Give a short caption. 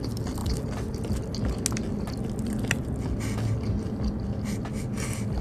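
Close-up eating sounds of crispy fried chicken: scattered crunchy bites and chewing, with fingers pulling the meat apart.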